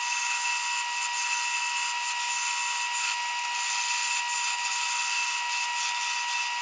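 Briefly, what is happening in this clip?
Wood lathe running steadily with a high whine, with the hiss of a hand-held turning tool shaving a small faceplate-mounted chess piece.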